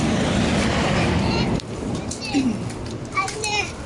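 A rush of steady noise that cuts off suddenly under two seconds in, followed by children's high voices calling out.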